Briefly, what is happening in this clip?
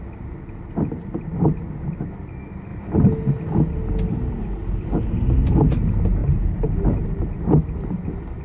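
Car interior noise while driving on a wet road.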